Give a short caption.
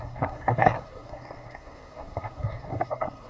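Handling noise from a camera being settled on a tripod.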